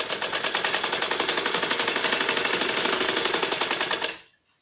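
Sewing machine stitching a folded cloth strip at speed: a rapid, even clatter of the needle mechanism that stops sharply about four seconds in.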